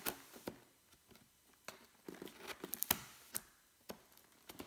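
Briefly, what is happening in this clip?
Cardboard shipping box being cut open along its packing tape: scattered sharp clicks, scrapes and crinkles of tape and cardboard.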